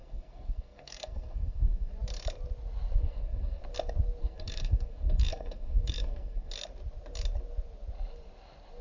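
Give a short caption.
Ratchet wrench loosening a motorcycle's fork yoke pinch bolts.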